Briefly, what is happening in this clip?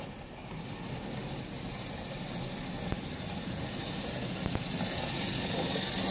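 Model Dean Goods 0-6-0 locomotive running along the track, its small electric motor whirring with a high hiss and its wheels running on the rails.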